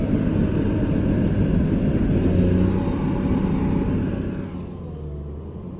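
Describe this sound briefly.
Komatsu PC200 amphibious excavator's diesel engine running hard as the machine moves on its pontoon tracks.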